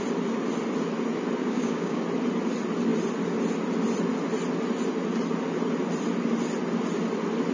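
Pencil lead scratching on paper in short repeated strokes, a couple a second, over a steady low room hum.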